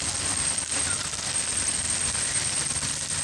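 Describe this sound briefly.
Wood fire crackling in a clay stove under fish curry cooking in a banana leaf: scattered small pops over a steady hiss.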